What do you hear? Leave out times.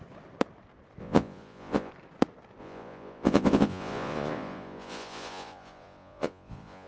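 Aerial fireworks going off.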